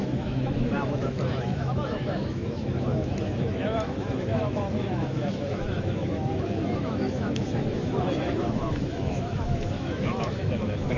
Kiikeli, Oulu, Finland - Friday evening at Kiikeli
The island 'Kiikeli' is really popular among younger folk during warm summer evenings. This time the island was full of young people spending time with their friends. Zoom H5, default X/Y module.